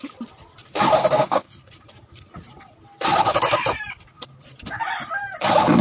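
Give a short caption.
Corded electric drill driving wood screws into a speaker box's wooden cover.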